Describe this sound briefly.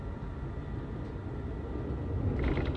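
A passenger train running, heard from inside the carriage: a steady low rumble of wheels on the rails with a faint steady whine.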